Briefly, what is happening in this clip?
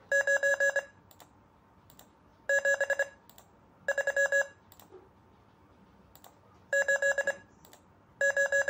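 A computer Morse code trainer beeps out Morse characters as each one is clicked, in short bursts of dots and dashes on a tone of about 558 Hz. There are ten characters in five pairs, spelling CQ CQ 59 73 88.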